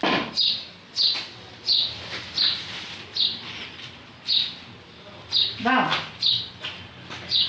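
A bird chirping repeatedly, short high chirps about once or twice a second, with a loud falling sweep shortly after the start.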